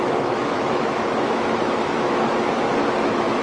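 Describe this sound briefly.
Steady rushing air with a low hum from a stationary 800 series Shinkansen's air conditioning and onboard equipment, the train standing idle before departure.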